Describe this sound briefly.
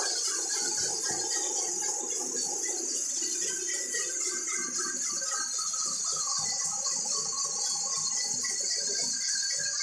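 Large wheel bandsaw running steadily while wood planks are fed through it, giving a constant high hiss.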